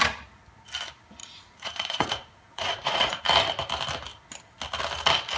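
Stainless steel manual coffee grinder being hand-cranked, crunching through coffee beans in irregular bursts with short gaps between them.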